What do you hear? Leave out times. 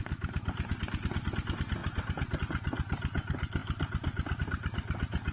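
Two-wheel walking tractor's single-cylinder diesel engine chugging in a steady, rapid beat while it drags a loaded trailer through deep mud.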